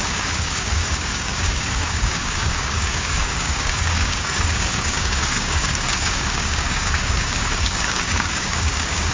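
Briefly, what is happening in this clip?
Heavy rain falling on the open sea.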